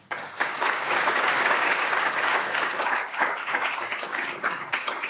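Audience applauding, starting suddenly and thinning to scattered claps near the end.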